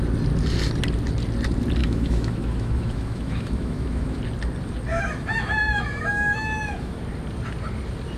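A rooster crowing once: a call of several notes about two seconds long, a little past the middle. Underneath is a steady low rumble with a few faint clicks.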